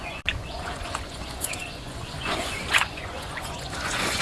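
Hands scooping soaked Indian jujube fruits out of water in a steel bowl, the water splashing and dripping off them. There is a sharp splash about two and a half seconds in and a longer, louder sloshing near the end.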